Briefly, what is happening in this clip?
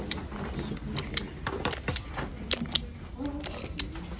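Plastic Skewb puzzle cube being twisted by hand.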